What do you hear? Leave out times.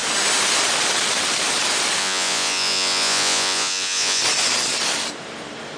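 A handheld power tool running while it works the plastic of an old drum, in two long bursts.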